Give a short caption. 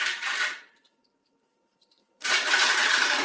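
The cut end of a PVC pipe being sanded by hand on a sandpaper disc to smooth off the jagged edge: stretches of scraping.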